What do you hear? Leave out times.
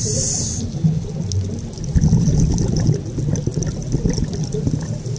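Scuba diver breathing through a regulator underwater.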